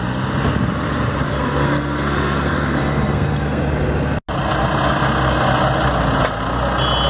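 Farm tractor engine running steadily with a low hum, cutting out for an instant about halfway through. A short high beep sounds near the end.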